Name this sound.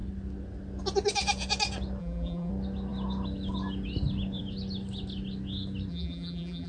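goat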